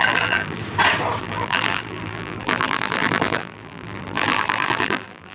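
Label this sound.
hydraulic breaker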